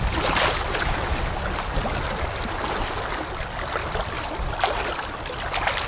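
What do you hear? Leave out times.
Water gurgling and trickling in a goldfish aquarium: a continuous rushing noise that swells now and then.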